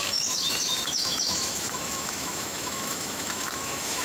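Rabbits chewing fresh leaves and stems, a scatter of small crisp crunching clicks. A bird chirps briefly in the first second and a half.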